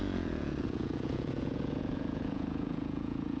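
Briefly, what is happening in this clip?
Dirt bike engine running, heard from on the bike: the revs fall and climb several times in the first two-thirds.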